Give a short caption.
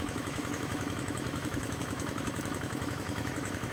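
Single-cylinder diesel engines of two-wheel hand tractors running steadily at working speed as they drag levelling boards through a flooded rice paddy.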